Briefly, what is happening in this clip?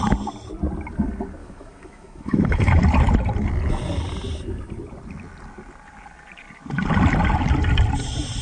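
A scuba diver breathing through a regulator, heard underwater.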